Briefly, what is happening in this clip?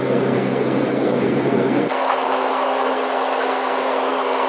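Steady background hum and hiss of room noise.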